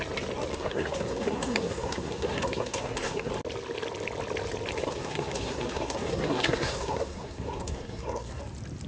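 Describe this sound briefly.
Chicken and potato curry bubbling in an aluminium pot, with a metal ladle stirring it and clicking against the pot.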